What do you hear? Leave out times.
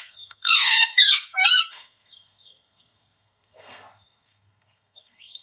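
Indian ringneck parrot giving loud, high-pitched calls that bend up and down in pitch. They come in bursts.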